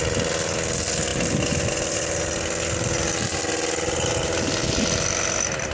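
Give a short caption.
Gas string trimmer's small two-stroke engine idling steadily while it is carried.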